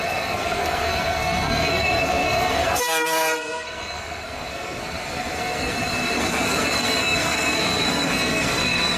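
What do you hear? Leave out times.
Diesel-hauled passenger train running through the station at speed.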